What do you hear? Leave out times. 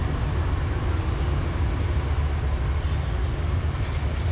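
Steady low rumble of street traffic, with motorbikes passing on the road.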